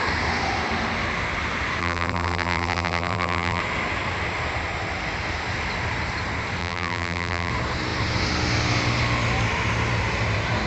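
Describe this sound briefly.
Steady rumble and rattling of a moving passenger train heard from inside the carriage.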